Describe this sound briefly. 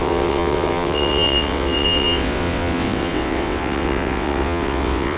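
Steady drone of city buses standing at a terminus.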